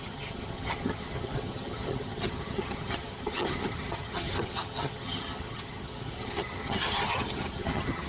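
Scattered scuffs and taps of shoes and hands on a sandstone wall as a man climbs down it, with a longer scrape near the end, over a steady low rumble.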